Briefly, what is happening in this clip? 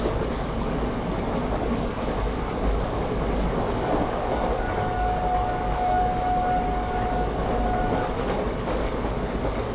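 Steady rumble of a moving passenger train heard from inside the carriage, with wheels clattering over the rail joints.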